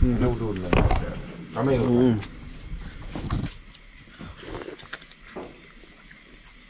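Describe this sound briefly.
Steady high chirring of night insects, crickets among them.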